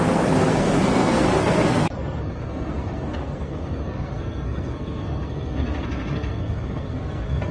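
A loud, even rushing noise cuts off abruptly about one and a half seconds in. It gives way to the quieter, steady rumble of a steel roller coaster train running on its track.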